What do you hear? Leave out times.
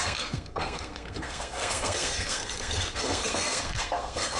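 Sticks of butter being unwrapped by hand, the paper wrappers rustling and crinkling, with scattered knocks and clinks as the butter is handled and dropped into a glass stand-mixer bowl.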